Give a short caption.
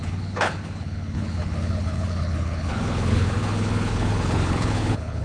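Side-by-side UTV engine running as it is driven off a trailer and across the yard, its low note shifting as it moves.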